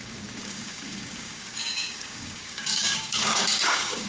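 Chicken masala sizzling in a metal pot as a slotted metal spatula stirs it. The liquid has cooked off, so it is frying in oil. The spatula clinks once about two seconds in, then scrapes loudly against the pot in the second half, with a sharp clink near the end.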